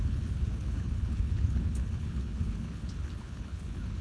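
Rolling thunder, a low rumble that is loudest at the start and fades away over a few seconds, over the steady hiss of falling rain.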